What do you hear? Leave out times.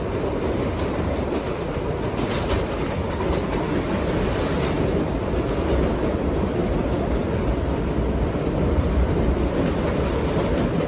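Vintage R1/R9 subway cars running at speed, heard at the car's end door: a steady rumble of wheels on rail with clickety-clack over the rail joints and a few sharp clicks.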